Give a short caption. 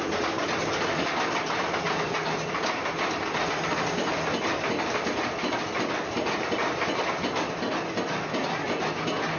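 Mine train ride's ore cars running steadily along the track.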